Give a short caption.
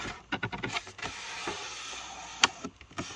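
A sheet of A4 paper being folded lengthwise by hand, rubbing and scraping against the surface beneath as the crease is pressed flat. The rustling comes in irregular swishes with a few sharp taps.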